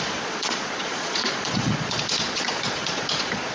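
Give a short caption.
Computer keyboard typing: faint, irregular key clicks.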